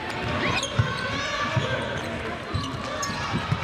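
Basketball dribbled on a hardwood court, with a few ball bounces, sneaker squeaks and a steady murmur of crowd voices.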